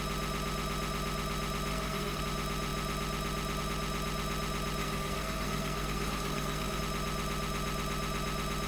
Antalieptė, Lithuania, listening power station electromagnetic
the work of power engines recorded with electromagnetic listening antenna Priezor